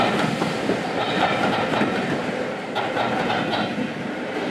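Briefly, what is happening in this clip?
A steam locomotive hauling a train of passenger coaches approaches and passes close by. The sound builds steadily to a loud peak.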